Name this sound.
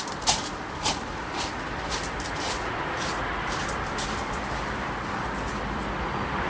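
footsteps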